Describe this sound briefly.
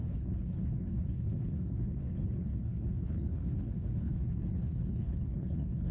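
Steady low rumble inside the cabin of a Boeing 747-8 airliner in flight: engine and airflow noise heard from a window seat, unchanging throughout.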